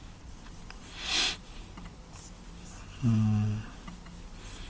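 A man's voice without words: a breath about a second in, then a short hummed "mm" at one steady pitch about three seconds in, with a few faint clicks.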